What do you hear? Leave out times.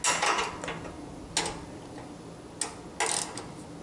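Irregular metallic clicks and clinks, some in quick clusters, of a hand wrench working a half-inch nut on a steel mower-deck bracket as it is loosened.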